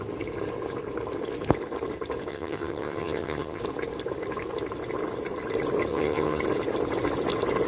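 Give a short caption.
Chickpea curry boiling in a pot: a steady bubbling hiss.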